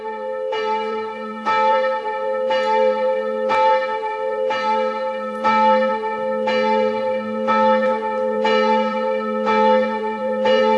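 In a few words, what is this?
church bell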